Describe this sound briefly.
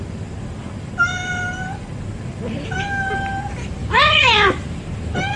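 A cat meowing during play-wrestling: about seven short, high mews.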